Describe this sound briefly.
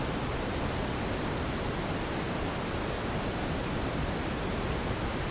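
Steady, unchanging hiss with most of its weight in the low and middle range, and no engine note, passing traffic or other separate events standing out.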